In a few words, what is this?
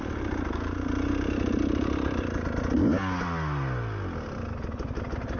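dirt bike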